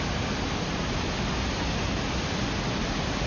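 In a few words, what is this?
waterfall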